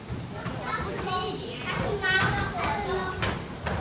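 Several children's voices talking and calling out at once, overlapping, in a large hall.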